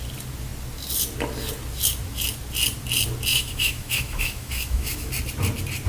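Standard aluminum double-edge safety razor with a Kai blade scraping through lathered stubble on the cheek, across the grain, in a run of short, quick strokes, about three a second, each a crisp rasp. The strokes start about a second in and stop just before the end.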